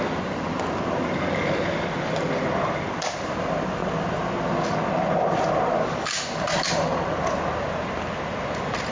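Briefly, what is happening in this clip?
Sharp, irregular clicks and taps of soldiers' dress shoes striking the stone plaza as the honor guard marches and halts, with a few louder clusters of clicks.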